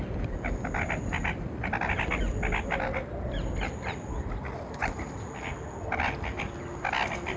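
Animal calls: short chirps in quick runs, with a thin high note that comes and goes every second or two.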